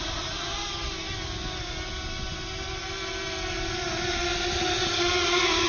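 7-inch FPV quadcopter's brushless motors and propellers whining steadily, growing louder from about three seconds in as the drone lifts off and hovers.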